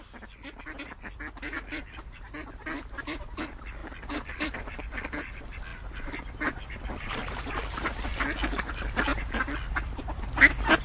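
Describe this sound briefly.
A flock of geese honking.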